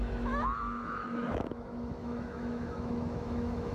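Bus cabin noise: a steady engine rumble with a constant hum. About half a second in, a short rising whine-like sound, and a sharp knock about one and a half seconds in.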